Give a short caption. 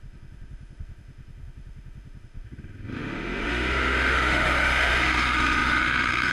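UTV side-by-side engines revving hard and accelerating away from a rally start line, four launches one after another. Each engine's pitch climbs as it pulls away, and each launch ends abruptly.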